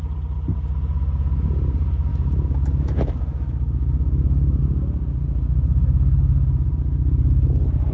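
Mitsubishi Montero's engine running with a steady, low drone, with one sharp knock about three seconds in; the sound stops abruptly at the very end.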